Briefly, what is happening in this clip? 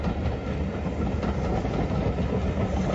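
Passenger train passing.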